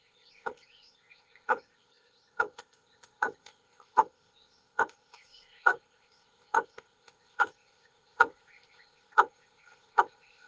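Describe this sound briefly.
Water cock calling.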